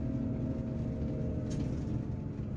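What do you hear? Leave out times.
Bus engine and road noise heard inside the driver's cab while the bus is under way.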